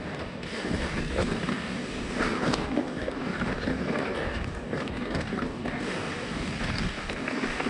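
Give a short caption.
Specialized Stumpjumper Evo mountain bike riding down a dirt singletrack.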